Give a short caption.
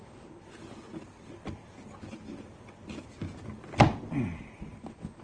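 Hand tools on metal as the bolts of a quad's gear lever mounting bracket are undone: a run of light clicks from the wrench.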